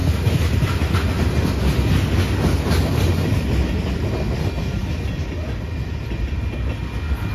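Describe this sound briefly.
Freight train cars rolling past close by: a loud, steady rumble of steel wheels on rail, with wheels clicking over the rail joints.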